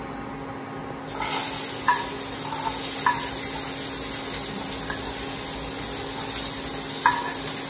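Chopped onion dropped into a hot frying pan, sizzling steadily from about one and a half seconds in. A few light taps of a spatula are heard over it.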